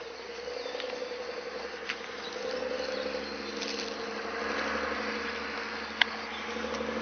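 An insect buzzing steadily, swelling and fading as it flies about. A few faint clicks, the sharpest about six seconds in.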